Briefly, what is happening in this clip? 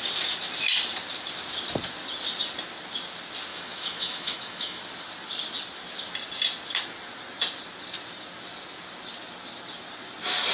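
Steel ball bearings and gearbox parts handled by hand.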